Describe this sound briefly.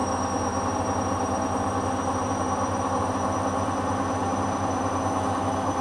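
Hoover Dynamic front-loading washing machine spinning a load of cloth mats: a steady drum-and-motor hum with thin high whines that slowly rise in pitch.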